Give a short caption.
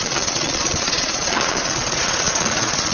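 French fry processing line machinery running: a steady low machine hum with continual light rattling and clicking as the fries move over the stainless steel conveyors.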